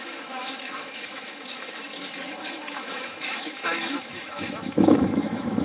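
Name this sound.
hum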